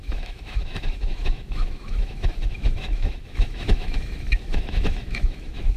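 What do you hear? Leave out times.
Skis scraping and hissing over packed snow on a downhill run, with wind buffeting the microphone in a low, uneven rumble.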